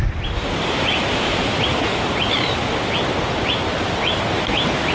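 A bird calling with a short, high chirp repeated about twice a second over a steady background hiss.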